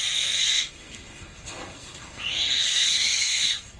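Captive hawk screeching: long, harsh, hissing screams, one ending a little under a second in and another lasting more than a second near the end.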